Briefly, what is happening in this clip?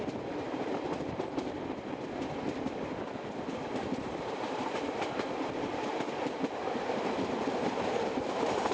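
Passenger train running along the track, heard from inside a carriage: steady running noise of wheels on the rails.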